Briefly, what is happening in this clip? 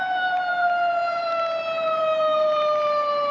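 A 2009 Pierce Velocity fire engine's siren approaching.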